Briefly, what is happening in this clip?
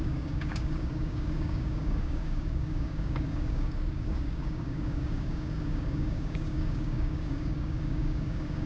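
Cabin noise of a Boeing 787-9 taxiing: a steady low rumble from the engines at taxi power and the rolling airframe, with a steady hum running through it and a few faint clicks.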